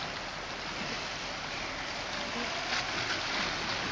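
Steady, even wash of sea surf against a rocky shore.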